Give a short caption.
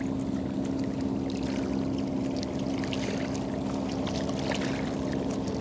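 Water lapping and trickling at a weedy, rocky shoreline, with a steady low hum underneath and a few faint ticks.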